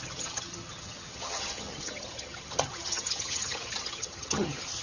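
Water trickling from a garden hose over a wet shih tzu puppy and splashing into a plastic tub of water as the soap is rinsed off.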